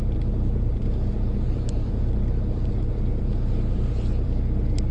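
Fishing boat's engine running with a steady low drone, with a couple of faint ticks over it.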